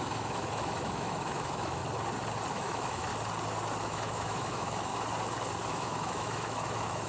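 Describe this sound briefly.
Rescue helicopter hovering close overhead during a winch hoist: a loud, steady rotor and turbine noise with a constant low hum.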